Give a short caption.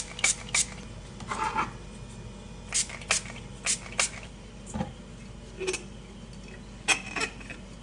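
Light clinks, scrapes and rubbing of a stainless steel pot and glass jars being handled and wiped down with alcohol on a cloth.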